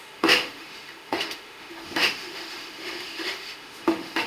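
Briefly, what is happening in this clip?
Wooden spatula stirring thick spinach gravy in a metal pan, scraping and knocking against the pan in irregular strokes.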